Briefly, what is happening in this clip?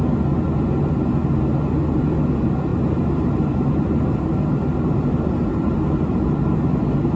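Steady cabin noise of a Boeing 737 airliner in flight, heard from a window seat: the jet engines and the rush of air along the fuselage make a constant low drone that does not change.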